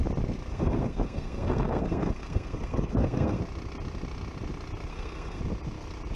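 Bajaj Pulsar 150 motorcycle on the move, with uneven, surging wind and road noise over the microphone. A horn beeps once, briefly, near the end.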